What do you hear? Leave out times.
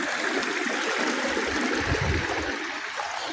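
Small rocky mountain stream running, a steady even rush of water.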